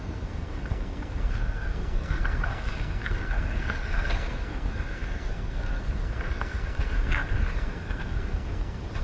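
Kayak being paddled: the paddle blade dipping and water splashing and trickling at irregular moments, over a low wind rumble on the microphone.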